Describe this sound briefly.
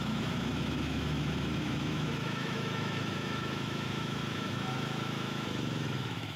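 Yaofeng YP3500E portable petrol generator engine running steadily.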